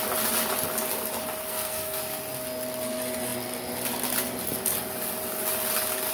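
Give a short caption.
Shark Navigator upright vacuum running with its brush roll on carpet, sucking up fine dirt and grit with a crunchy crackle over its steady motor hum. The noise rises and falls in waves as it is worked back and forth, with a couple of sharp clicks as larger bits are pulled in.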